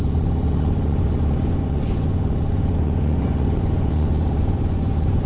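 Harley-Davidson Street Glide's V-twin engine running steadily at cruising speed, heard from the bike's onboard camera.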